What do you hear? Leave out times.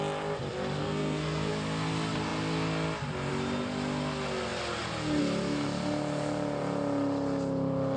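Holden VY Commodore wagon's LS1 V8 held at high revs through a burnout, with the rear wheels spinning.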